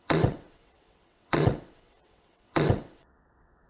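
Three sharp impacts about a second and a quarter apart, each a quick double hit: a golf club striking a ball off an artificial-turf hitting mat.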